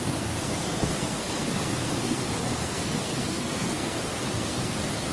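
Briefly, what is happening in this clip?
Waterfall pouring into a rock pool: a loud, steady rush of falling water.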